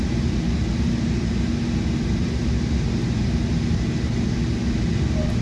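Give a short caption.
Inside a Nippon Sharyo bi-level commuter coach in motion: the steady low rumble of the train running on the rails.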